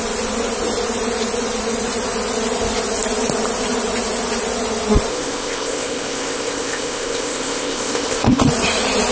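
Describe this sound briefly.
A honeybee colony buzzing steadily around its opened log hive, disturbed by the honey harvest. Scattered sharp clicks and knocks come over the buzz.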